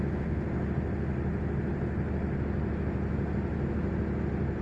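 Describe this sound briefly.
Diesel-electric locomotive of the KAI CC206 class running steadily close by, its engine hum unbroken, with several short hisses of air.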